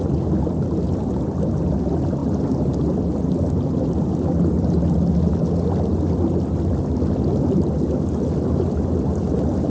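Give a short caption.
Steady low underwater rumble picked up through a camera housing, with a faint steady hum beneath it.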